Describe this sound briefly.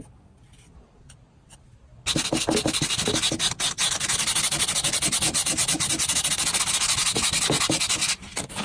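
Sandpaper rubbing on a handmade fishing lure body. It starts with scattered taps and handling clicks.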